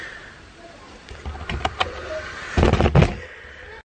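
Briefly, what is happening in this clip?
Metal tools and gear being handled on a workbench during home lead casting for jig heads.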